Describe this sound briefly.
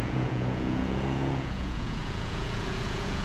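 Busy city street traffic: jeepneys, motorcycles and cars passing, with diesel engines running in a steady drone.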